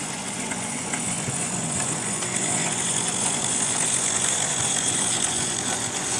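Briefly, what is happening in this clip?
Märklin model trains running on the layout: a steady electric motor whir and the rumble of wheels on the track.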